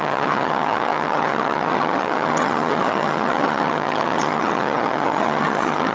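Steady busy city-street ambience: traffic noise mixed with the hubbub of a crowd of pedestrians, with a few faint clicks around the middle.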